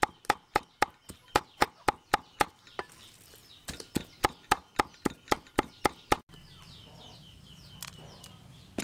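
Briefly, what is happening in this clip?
Meat cleaver chopping pork on a thick wooden chopping block, the blade knocking into the wood.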